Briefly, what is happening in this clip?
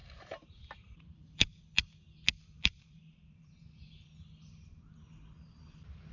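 Rustling in dry leaves.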